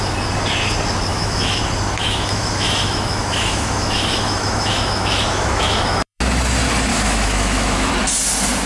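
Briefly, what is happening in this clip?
City street traffic: vehicle engines and road noise in several recordings spliced together, with three brief dropouts where they are cut.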